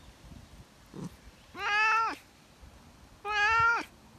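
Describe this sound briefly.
A cat meowing over and over.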